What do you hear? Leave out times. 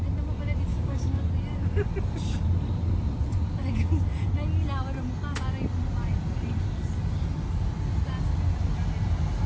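Steady low rumble of engine and road noise inside a moving passenger van's cabin, with faint voices and occasional small clicks over it.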